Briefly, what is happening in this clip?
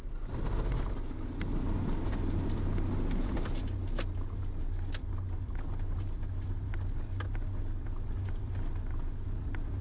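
A vehicle driving slowly over a rough dirt track, heard from inside the cabin: a steady low engine and tyre rumble with frequent small rattles and knocks from the body on the bumps.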